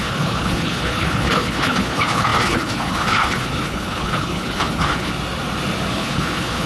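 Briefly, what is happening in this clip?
Backhoe loader diesel engines running while the steel buckets knock and scrape against broken concrete, with irregular sharp clanks and knocks throughout.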